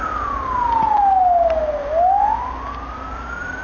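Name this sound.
siren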